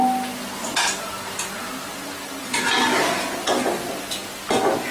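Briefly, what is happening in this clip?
Scattered sharp clicks and light knocks at irregular intervals.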